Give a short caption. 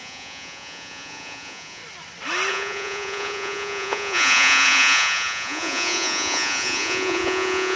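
Huina remote-control excavator's small electric motors whining in short start-stop runs, each run rising and falling quickly in pitch, over a loud gear buzz.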